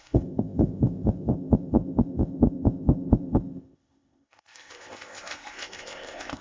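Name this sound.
airsoft gun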